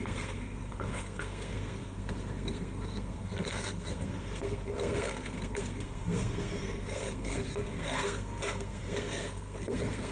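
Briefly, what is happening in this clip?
Handling noise of elastic cord being pulled through the holes of a kraft cardboard notebook cover: soft scrapes and rustles of cord and card, with scattered light clicks.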